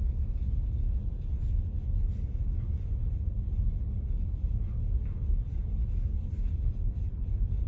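A steady low rumble, with faint scratches of a charcoal stick drawing short strokes on paper.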